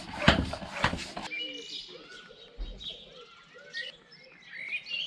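Floor pump inflating a bicycle tyre: a few quick strokes, each with a rush of air. About a second in, the pumping stops and faint bird chirps follow.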